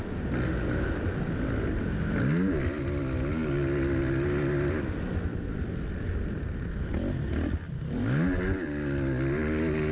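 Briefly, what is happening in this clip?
Racing quad's engine at full race pace, revving up and down through the gears over and over.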